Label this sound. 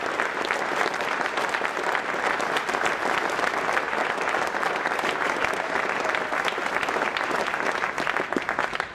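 crowd applause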